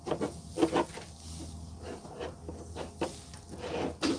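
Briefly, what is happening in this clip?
Microfiber towel rubbing over a glossy black ABS plastic trim piece.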